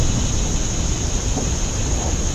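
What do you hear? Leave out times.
Insect chorus from the riverbank trees: a steady, high-pitched buzz that does not change, over a faint low rumble.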